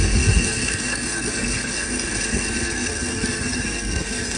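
Small DC motor spinning a disc, running with a steady whine over a low hum, with a louder low rumble in the first half second.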